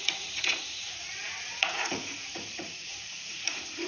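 Hot oil sizzling as potato-onion pakoras deep-fry in a pan, with a spoon scraping and knocking against the pan several times as the fried pakoras are lifted out.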